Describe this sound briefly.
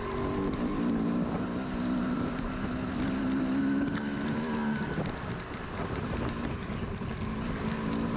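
Yamaha YZ250 two-stroke dirt bike engine running under way, its pitch rising and falling as the throttle opens and closes, with steady rushing noise, heard from a camera on the moving bike.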